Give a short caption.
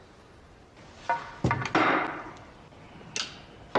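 Several sharp wooden knocks and clacks.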